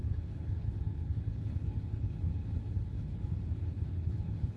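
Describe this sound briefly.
Airliner cabin noise during the takeoff roll: a loud, steady low rumble from the engines at takeoff power and the aircraft running down the runway, with faint steady whining tones above it.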